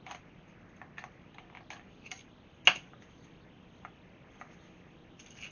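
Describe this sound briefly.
Scattered light clicks and taps of small craft pieces being handled on a work table.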